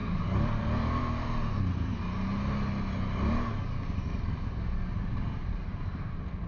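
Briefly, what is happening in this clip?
Kawasaki Brute Force 750 ATV's V-twin engine running under way on a trail.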